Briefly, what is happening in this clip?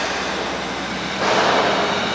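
Worthington Simpson steam pumping engine turning over on compressed air instead of steam: a mechanical run with a hiss of air that swells and fades in slow, regular surges.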